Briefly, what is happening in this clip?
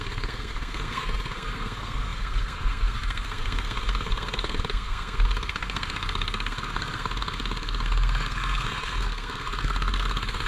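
Royal Enfield motorcycle running steadily on a rough dirt track, heard from an onboard camera, with a few sharp knocks along the way.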